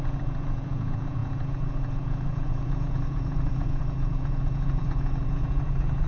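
Steady drone of a helicopter's engine and rotors heard from inside the cabin in slow flight: a deep, even hum with a thin high whine over it.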